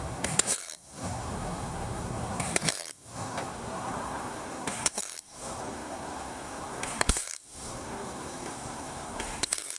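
Millermatic 141 MIG welder laying short tack welds on thin sheet metal: five brief crackling bursts of the arc, each under half a second, about two seconds apart. The tacks overlap and build into a solid seam.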